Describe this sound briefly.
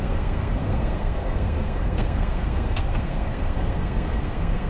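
Steady rushing noise on an Airbus A380 flight deck in flight: airflow and air-conditioning noise, heaviest in the low range.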